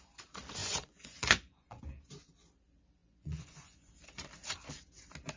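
Product packaging being handled and worked open by hand: scattered rustles and knocks, loudest about a second in, with a short lull in the middle.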